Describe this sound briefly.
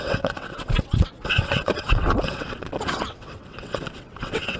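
Storage shed doors being pulled open, with a string of knocks, clatters and scraping, mixed with handling noise from a handheld camera.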